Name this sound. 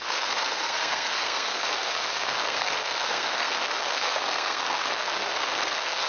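rain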